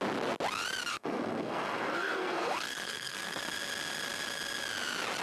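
Small drone's electric motors whining over heavy hiss. The pitch sweeps up and down twice as the throttle is punched, then holds a steady whine for about three seconds. The hiss drops out briefly several times.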